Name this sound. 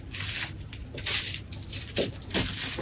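rustling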